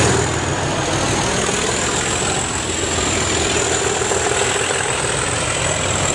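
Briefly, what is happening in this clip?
Class 37 diesel locomotive's English Electric V12 engine working hard as it hauls a test train past.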